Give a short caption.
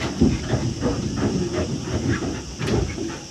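A pack of excited German shepherds and Belgian Malinois jumping up and milling about, making dog sounds throughout.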